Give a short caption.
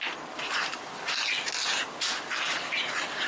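Small plastic spoon stirring powdered candy mix and water into a paste in a plastic tray.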